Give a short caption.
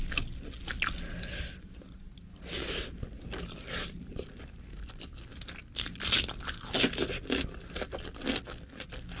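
Close-miked eating: a person biting, crunching and chewing food.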